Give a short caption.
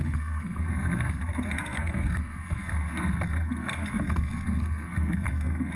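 Water rushing along the hull of a double scull under way, with wind buffeting the boat-mounted camera's microphone as a steady low rumble.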